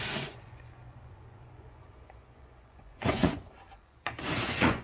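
Short rubbing and knocking noises of household objects being handled in a small room, three brief bursts, over a faint steady low hum.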